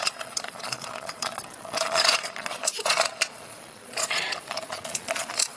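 Ice cubes in a glass clinking against each other and the glass as they are stirred with a thin stirrer, close to a binaural dummy-head microphone: a quick, uneven run of many small clinks.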